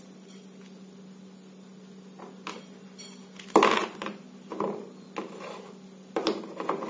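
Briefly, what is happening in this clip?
Hard plastic toy-truck parts clacking and knocking as they are handled and set down on a wooden table.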